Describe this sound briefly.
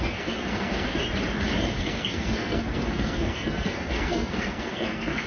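Freight train of open-top gondola wagons passing close, wheels clattering over the rail joints.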